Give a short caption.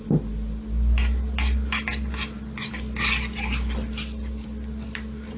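Metal fork clinking and scraping against a ceramic plate in many quick, irregular taps while mayonnaise is stirred into a dressing, over a steady low hum.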